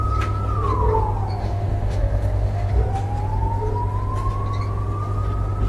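A distant siren wailing: a single tone that falls quickly, climbs slowly for about three and a half seconds, then falls again near the end.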